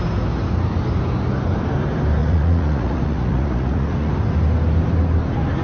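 Steady low rumble of road traffic and vehicle engines.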